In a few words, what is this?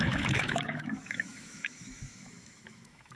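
scuba regulator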